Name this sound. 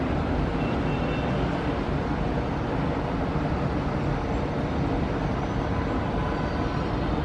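jet engine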